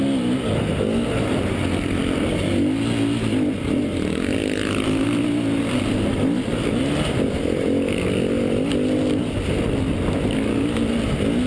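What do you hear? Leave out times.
KTM 350 EXC's single-cylinder four-stroke engine under hard riding, heard on board: the revs climb and drop again and again as the bike accelerates, shifts and backs off through the track.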